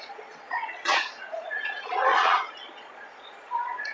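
A person drinking from a foam cup: two short sips, a sharp one about a second in and a longer one around two and a half seconds in, over faint room background.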